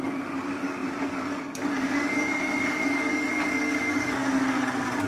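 Electric mixer grinder running with a stainless steel jar, grinding tomatoes, coconut, cumin and water to a fine paste. It starts abruptly, and after a click about one and a half seconds in it runs louder with a high whine. It stops just before the end.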